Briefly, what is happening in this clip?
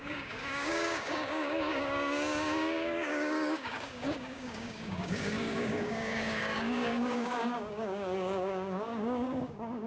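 Peugeot 306 Maxi Kit Car's four-cylinder rally engine under hard acceleration.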